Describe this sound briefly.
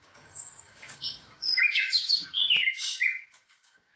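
Caged songbird singing: two bursts of quick, clear whistled notes.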